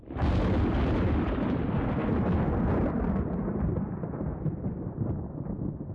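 Thunder: a loud crack just under half a second in, then a long rolling rumble that slowly loses its upper range.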